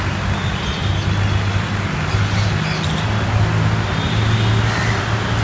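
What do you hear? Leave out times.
Birds chirping and whistling on and off over a steady low rumble.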